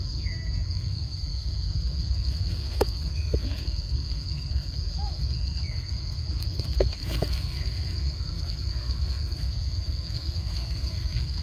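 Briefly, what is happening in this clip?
Steady high-pitched drone of insects, with a low rumble underneath. Scattered soft clicks and taps and a few brief falling chirps come through over it.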